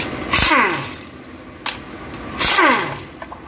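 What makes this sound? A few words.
impact wrench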